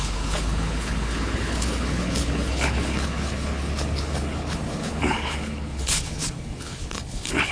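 Scattered knocks, scrapes and rustles from a metal detectorist handling his gear as he kneels on grass, over a low rumble that cuts out about five and a half seconds in.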